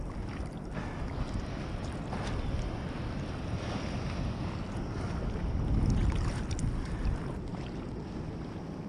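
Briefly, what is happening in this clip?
Sea water sloshing and splashing around a camera held at the ocean surface, with surf and wind buffeting the microphone.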